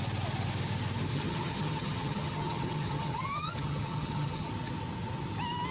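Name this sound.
monkey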